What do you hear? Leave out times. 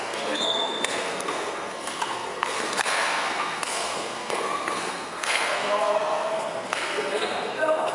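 Badminton rally on a wooden gym floor: sharp racket strikes on the shuttlecock and brief high squeaks of sneakers on the court, under players' voices.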